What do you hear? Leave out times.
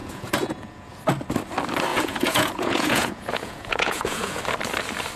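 Irregular crisp crackling and crunching at a box of fried chicken, in short scattered bursts.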